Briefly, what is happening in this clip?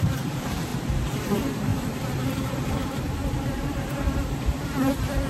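Many honeybees buzzing around an opened hive: a steady, wavering hum of overlapping wingbeats. The colony is agitated and defensive at being disturbed.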